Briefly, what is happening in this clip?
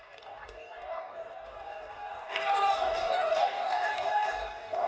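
Game sound in a basketball hall: a ball bouncing on a hardwood court among players' and spectators' voices.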